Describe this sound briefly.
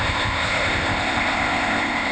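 Formula Mazda race car's rotary engine at full throttle, heard from onboard, its pitch climbing steadily through each gear and dropping briefly at each of several upshifts. A constant low rumble of wind and road noise runs underneath.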